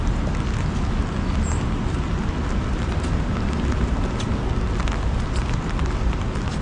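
Wet-weather city street ambience: a steady low rumble with scattered light ticks throughout.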